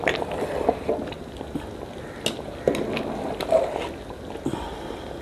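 A metal spoon stirring basmati rice and chicken in a large pot of boiling water, knocking and scraping against the pot several times, with the water bubbling steadily underneath.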